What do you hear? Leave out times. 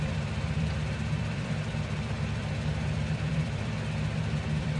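A steady low hum with no other sound standing out.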